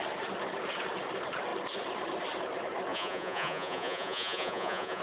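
Potato-chip pouch packing machine running: a continuous mechanical clatter with clicks every second or so.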